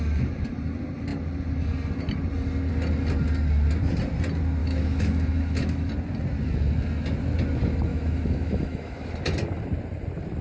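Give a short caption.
Heavy diesel engine of earthmoving machinery running steadily, swelling and easing a few times as if under changing load, with occasional sharp metallic knocks.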